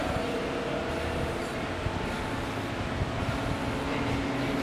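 A steady mechanical drone with several humming tones that shift slightly in pitch.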